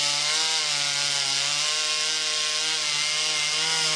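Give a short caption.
Chainsaw running at high revs and cutting wood.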